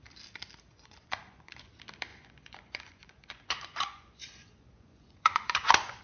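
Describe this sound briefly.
Hard plastic clicks and rattles from a pink plastic pony-shaped toy container being handled, opened and tipped out over slime.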